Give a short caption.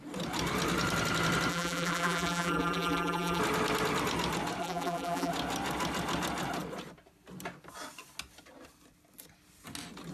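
Electric sewing machine stitching a seam through layered fabric in four runs, the longest first.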